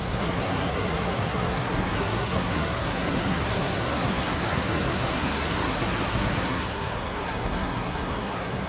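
Potomac River white water pouring down the rocky cascades of Great Falls: a steady, loud rush of water.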